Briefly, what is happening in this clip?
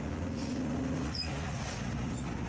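Buggy engine pulling away and accelerating.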